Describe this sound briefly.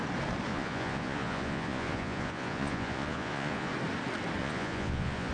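Wind buffeting the microphone with a low rumble, over the steady wash of heavy storm surf breaking on the shore.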